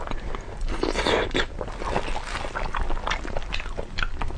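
Close-miked chewing of a soft, chewy pork skin roll, with many small wet mouth clicks and smacks.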